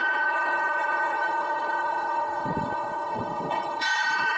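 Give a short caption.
Herschede nine-tube hall clock striking the hour on a tubular chime.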